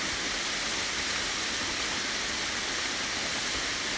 Soundscapes > Nature
Field recording of cascading water at Erawan Waterfall in Thailand. Strong water flow with natural forest ambiance.